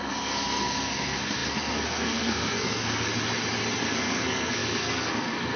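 SN84 diesel multiple unit moving off slowly, its diesel engine running with a steady low hum under a loud hiss of air that starts about half a second in and stops about five seconds in.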